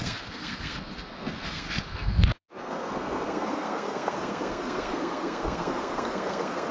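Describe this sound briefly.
Shallow mountain river running over stones, with wind buffeting the microphone in uneven low gusts.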